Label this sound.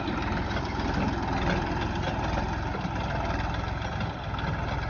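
tractor engine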